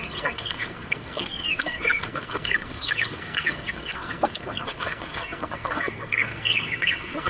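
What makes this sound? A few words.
chickens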